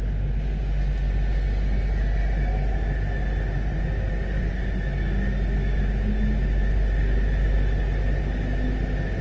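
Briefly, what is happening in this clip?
Paris Métro MP05 rubber-tyred train running through a tunnel, heard from inside at the front: a steady rumble with a faint motor whine.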